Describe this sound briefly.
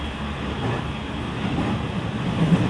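On-board running noise of a JR West 207 series electric train: a steady rumble of wheels on rail, heard from inside the car.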